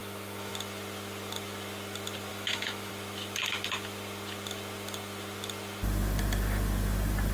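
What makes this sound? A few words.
computer keyboard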